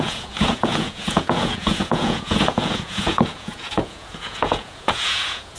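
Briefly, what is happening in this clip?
Wooden rolling pin rolling and knocking on a floured wooden board as a sheet of dough is rolled out.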